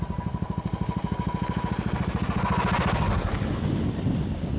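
Small vehicle engine running with an even, rapid pulse, growing louder to a peak about three seconds in and then easing off, as if passing nearby.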